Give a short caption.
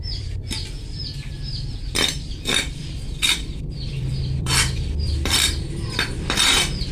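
Hands and potting soil scraping and knocking against a terracotta flower pot and a plastic pot during repotting of an elephant ear plant.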